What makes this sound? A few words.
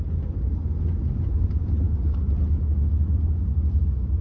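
rumble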